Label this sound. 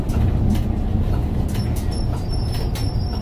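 bus engine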